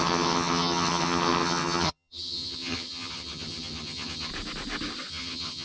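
Heat gun blowing hot air onto a plastic car bumper to soften a dent: a loud, steady hiss that cuts off about one and a half seconds in. A quieter hiss follows, with a quick run of scratchy strokes as a rag is rubbed over the heated plastic to cool it and set it in place.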